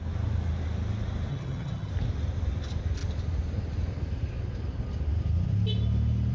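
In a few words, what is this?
car engine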